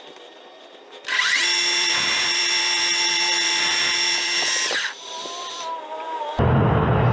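Metal lathe spindle starting up with a gear whine that climbs to speed, running steadily for about three and a half seconds while a boring bar takes a pass inside the part's bore, then switched off and whining down as it coasts to a stop. A loud low hum with rustling noise comes in near the end.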